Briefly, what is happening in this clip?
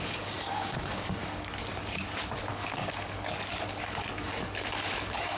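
Hands handling and opening a cardboard shipping box on a wooden desk: cardboard rustling, scraping and sliding, with many scattered taps and knocks.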